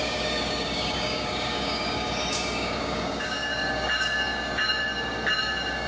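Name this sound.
electric locomotive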